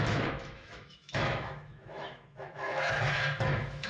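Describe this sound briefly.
Irregular clunks and knocks with scraping and rubbing: a chrome steel handlebar bumping and sliding on a stainless-steel bench while a wiring harness is pulled through the inside of the tube.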